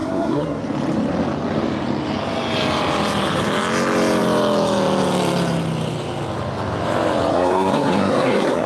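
Race bagger motorcycles with V-twin engines going through a corner. The engine note falls as a rider brakes into the turn, then rises as the bike accelerates out, and rises again near the end as another bike comes through.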